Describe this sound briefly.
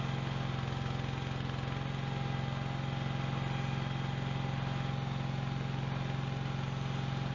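Cub Cadet garden tractor's engine running steadily while the tractor, rigged as a forklift, holds another Cub Cadet up on its forks.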